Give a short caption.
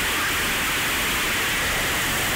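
Waterfall: a loud, steady rush of falling water that holds even and unbroken throughout.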